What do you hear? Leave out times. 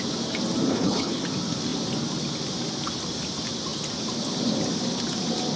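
Small garden fountain bubbling and trickling into its stone basin, faint, with scattered small drips over a steady high hiss.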